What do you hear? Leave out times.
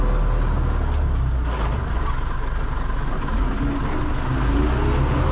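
Belarus (MTZ) tractor's diesel engine running steadily as the tractor drives slowly, heard from inside the cab.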